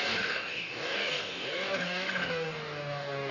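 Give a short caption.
Rally car engine revved up and down again and again, its pitch rising and falling in repeated bursts, as the car works to drive out after sliding off the snowy stage into the trees.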